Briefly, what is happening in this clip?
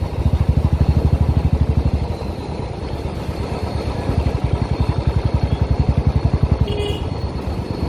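Royal Enfield Signals 350 single-cylinder engine running at road speed through an aftermarket Red Rooster exhaust.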